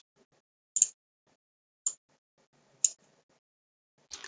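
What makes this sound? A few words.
computer mouse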